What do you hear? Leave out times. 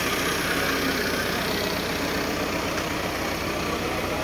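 Farm tractor diesel engines running steadily at idle.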